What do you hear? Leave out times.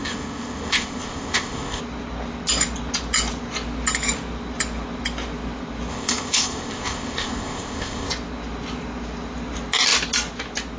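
Metal spoon and chopsticks clicking and tapping against a porcelain bowl as food is picked up: scattered single taps.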